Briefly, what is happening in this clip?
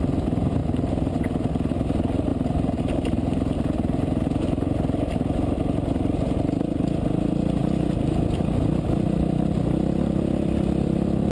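Off-road motorcycle engine running at a steady riding speed, mixed with wind noise and the clatter of tyres on gravel.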